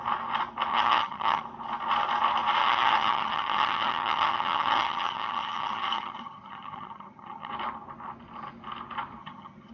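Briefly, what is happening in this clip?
Rustling, scraping noise with many short scratches, loudest and most continuous over the first two-thirds.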